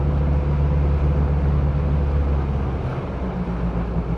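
A boat's motor runs steadily under way, with wind and water noise. About three seconds in, the engine note changes and the sound gets a little quieter.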